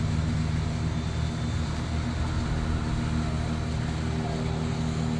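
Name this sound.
motor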